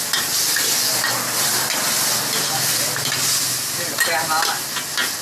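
Two metal ladles scraping and clacking against a large wok while sliced meat and green vegetables sizzle in it, stir-fried over a wood fire. There is a steady frying hiss with sharp, irregular clacks of metal on metal throughout.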